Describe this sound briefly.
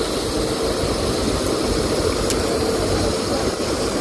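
Pond paddlewheel aerator running.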